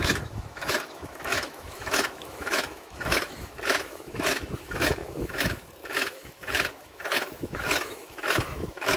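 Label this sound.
footsteps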